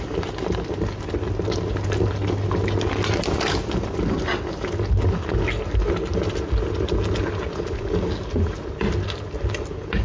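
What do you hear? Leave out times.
Thick pork-and-beans stew in a frying pan simmering and bubbling, stirred with a wooden spatula, with a few sharp clicks scattered through. A steady low hum runs underneath.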